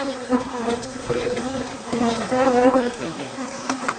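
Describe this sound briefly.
Honeybee colony buzzing, a dense steady hum from many bees that the beekeepers find noisy. Scattered short clicks and knocks sound through it.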